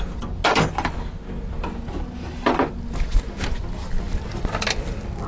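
Hand tools being handled, a 10 mm socket and ratchet: a few sharp metallic clicks and knocks, the strongest about a second in and a close pair near the middle.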